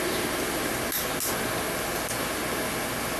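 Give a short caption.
Small sharp metallic clicks from a lock pick working the pin tumblers of a four-pin Zenith 38 padlock held under tension: about six clicks at irregular intervals, two of them louder.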